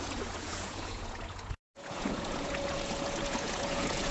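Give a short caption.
Water rushing along the hull of a kayak under way behind a Torqeedo electric outboard, with a faint steady whine from the motor.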